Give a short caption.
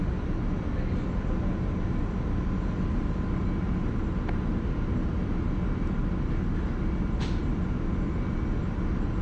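Steady low drone of a ship's running machinery with a faint steady tone.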